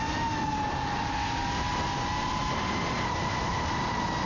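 FPV racing quadcopter's electric motors whining at a steady high pitch over rushing wind noise, heard from the camera on board; the pitch edges slightly higher about midway.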